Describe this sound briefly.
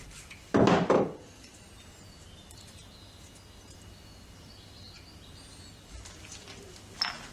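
Hammer tapping a thin wooden peg down into a small block of wood.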